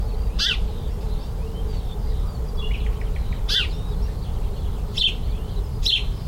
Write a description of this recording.
06:00 Berlin, Tempelhofer Feld